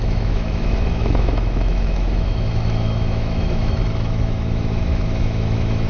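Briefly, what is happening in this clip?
Bell 412 helicopter in flight: steady, loud rotor and turbine noise.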